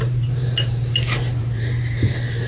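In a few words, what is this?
finger tapping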